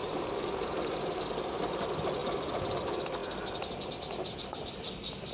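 A 16mm-scale live steam garden-railway locomotive working a heavy freight train: rapid exhaust beats over a steady steam hiss, with wheels running on the track. A single sharp click comes about three-quarters of the way through.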